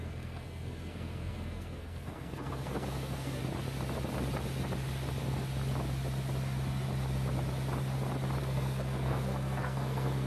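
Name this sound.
boat engine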